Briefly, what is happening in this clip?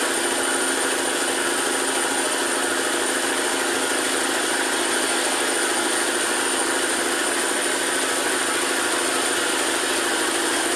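A vehicle's engine running steadily as it drives through deep floodwater, mixed with the rush and churn of muddy water breaking against its front. The sound is constant and unchanging, a steady drone under a wide wash of water noise.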